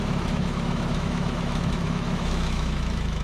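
Minneapolis-Moline UB tractor engine idling, its exhaust manifold a replacement taken from a 670. About two seconds in, the engine slows and its separate firing pulses can be heard.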